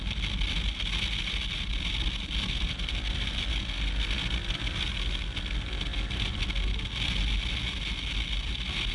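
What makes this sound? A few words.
motorcycle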